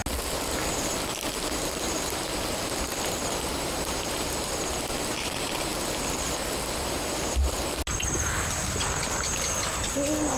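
A short falling hooting call at the very start and another near the end, over rural outdoor ambience with a steady high trill, a few sharp clicks and a dull thump about seven and a half seconds in.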